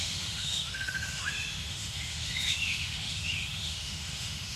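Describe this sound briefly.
Many short, high chirping calls, scattered and overlapping throughout, over a steady low rumble.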